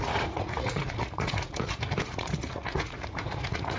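A wooden spoon stirring ogbono soup in a metal pot, making many small irregular clicks and scrapes.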